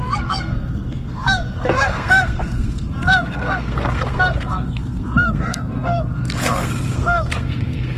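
Geese honking: many short calls, roughly two a second, overlapping irregularly, over a steady low hum.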